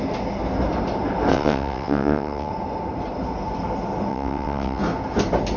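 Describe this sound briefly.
A Bernina-line metre-gauge train, heard from the cab, rolling along with a steady rumble of wheels on rail and occasional sharp clicks.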